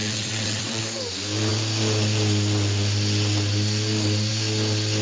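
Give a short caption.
Six-inch air-powered DA (dual-action) sander with 36-grit paper running on body filler, knocking down the glaze and overfill: a steady motor hum with a high hiss.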